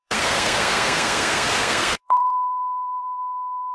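Television static hiss for about two seconds that cuts off suddenly, then a click and a steady single-pitched test tone of the kind played over colour bars.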